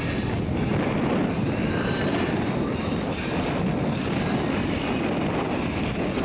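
Car engines idling with a steady low rumble as a Dodge Challenger and another car creep up to the drag strip's starting line.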